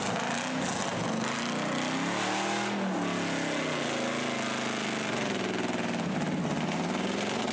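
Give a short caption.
Lifted Chevy mud truck's engine running wide open as it churns through a deep mud hole.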